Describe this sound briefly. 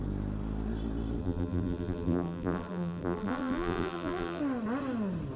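Motorcycle engine pulling away and accelerating, its pitch climbing and dropping again and again with throttle and gear changes.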